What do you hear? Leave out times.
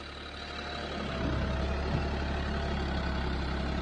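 John Deere 5310 tractor's three-cylinder diesel engine running as the tractor drives through deep mud.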